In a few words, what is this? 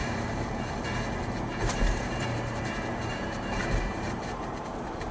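road noise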